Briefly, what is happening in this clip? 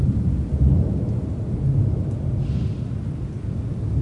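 Thunder in a thunderstorm over steady rain.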